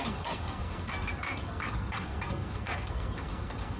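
Knife cutting fruit: a run of quick, irregular clicks and taps, several a second, over a steady low background hum.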